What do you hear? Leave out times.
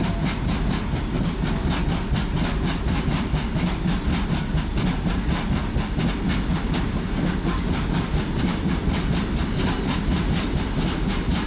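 Open-top freight wagons of an Indian goods train rolling steadily past, their steel wheels clattering over the rail joints in a fast, even rhythm over a continuous hiss of wheel and rail noise.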